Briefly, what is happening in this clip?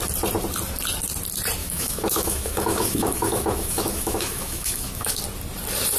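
Close-up eating sounds of a person eating with their hand: chewing and biting into chicken, with many short, irregular clicks throughout.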